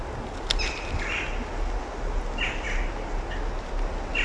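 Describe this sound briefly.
Birds giving short, high calls, about six of them, some in quick pairs, over a steady low outdoor hum.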